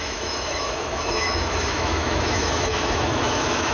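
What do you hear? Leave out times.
An Akechi Railway diesel railcar passes.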